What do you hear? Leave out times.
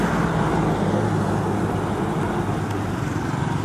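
Heavy diesel trucks and other road traffic passing close on a highway, engines running with tyre noise.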